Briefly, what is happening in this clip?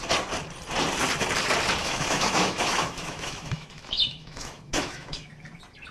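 Plastic carrier bag rustling loudly as it is swung and shaken about.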